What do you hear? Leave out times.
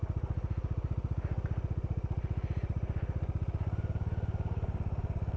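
Bajaj Dominar 400's single-cylinder engine running at low revs with an even, rapid pulsing beat, ridden slowly over rough off-road track.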